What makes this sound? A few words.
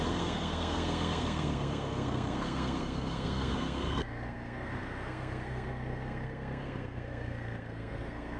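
dirt bike engine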